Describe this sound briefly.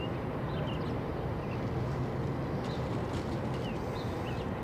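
Steady outdoor ambience: a low rumble and rushing hiss.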